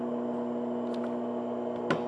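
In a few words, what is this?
microwave oven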